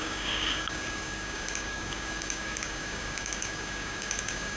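Two faint computer mouse clicks, one about half a second in and one near the end, over near silence.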